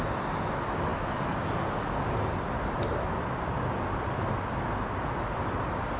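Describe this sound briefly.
Steady rumble of road traffic crossing the concrete bridge deck overhead, with no single car standing out.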